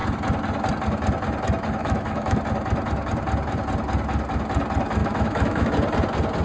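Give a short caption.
Single-cylinder stationary diesel engine running steadily with a rapid chug, driving a sugarcane crusher's rollers through a flywheel and belt as cane is fed in.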